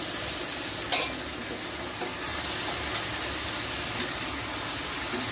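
Chicken pieces sizzling in a kadai as they are slow-fried in their spice masala, while a wooden spatula stirs and scrapes them around the pan. A single sharp knock about half a second in.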